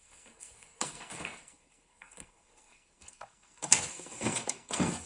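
Refrigerator being opened and its plastic crisper drawer handled: a short clatter about half a second in, then a run of plastic knocks and rustling from about three and a half seconds in as things inside are moved.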